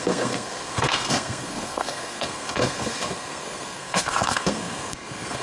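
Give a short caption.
Lynx hybrid kittens tussling and scrambling on a fabric bedspread: irregular soft rustles, taps and thumps, with a few sharper knocks scattered through.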